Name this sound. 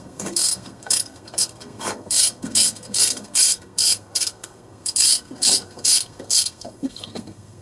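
socket ratchet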